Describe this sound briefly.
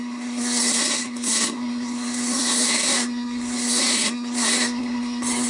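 A few sharp clicks as a wooden blank is fitted into a lathe chuck.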